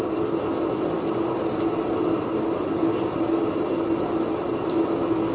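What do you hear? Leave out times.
Steady mechanical hum with a low drone that holds unchanged, from a running room appliance such as a fan motor. A few faint ticks sit on top of it.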